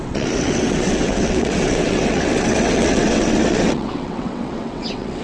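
Chain degreaser poured from a bottle into the reservoir of a bicycle chain-cleaning tool, filling it: a steady pour lasting about three and a half seconds that grows a little louder, then stops abruptly.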